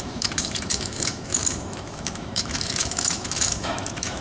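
Poker chips clicking together in quick, irregular, faint clicks as a player handles and riffles his stack at the table.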